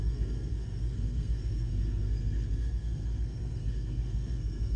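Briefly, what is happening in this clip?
Ram pickup truck's engine running at a steady idle, heard from inside the cab as the truck creeps along at low speed.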